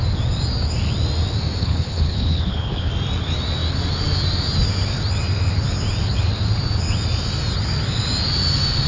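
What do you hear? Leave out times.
Propel Cloud Rider quadcopter's motors and propellers whining high overhead.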